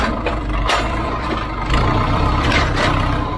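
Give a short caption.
Tractor engine running steadily.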